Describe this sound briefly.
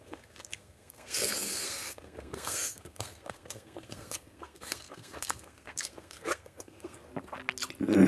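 Close-miked eating by hand: steady chewing and crunching with many small wet clicks, as rice, boiled egg and raw cucumber are eaten.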